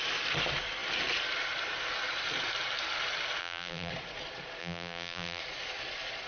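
Frozen homemade broth going into a hot Dutch oven of vegetables, hissing and sizzling steadily as it starts to melt. A wooden spoon knocks and scrapes in the pot, most sharply about half a second in.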